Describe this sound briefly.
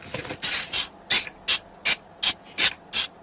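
Arduino-driven wooden Rubik's Cube solving robot at work.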